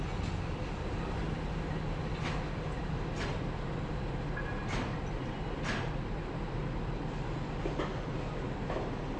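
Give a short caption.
Škoda electric locomotive hauling a passenger train past the platform: a steady hum of its motors and blowers over the rumble of wheels on the rails. A run of sharp metallic clicks comes in the later half.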